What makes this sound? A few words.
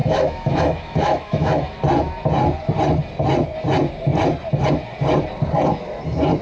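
angle grinder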